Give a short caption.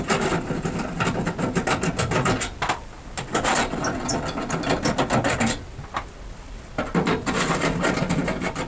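Screws being turned out of the metal cover of a Havells 100 A busbar chamber: repeated squeaky clicks and scraping from the screws and the screwdriver.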